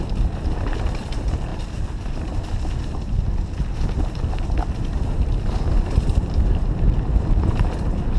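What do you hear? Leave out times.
Wind buffeting the microphone and the tyres of a Trek Fuel EX 8 full-suspension mountain bike rumbling over a dirt and stony trail while riding fast downhill, with scattered knocks and rattles from the bike.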